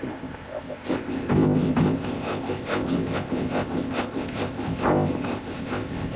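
Cross-country skis and poles scraping and crunching in snow as a skier strides closer, a quick rhythm of about three or four strokes a second starting about half a second in, with one harder crunch near the end.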